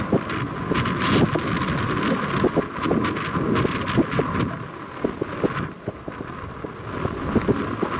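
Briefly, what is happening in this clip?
Steam locomotive working as it approaches, its exhaust and running noise mixed with heavy wind buffeting on the microphone.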